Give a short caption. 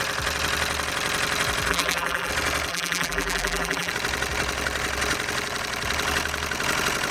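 Homemade Stirling engine built on a 100cc four-stroke dirt-bike cylinder, just fired up and running with a steady, loud hissing noise and uneven low thuds.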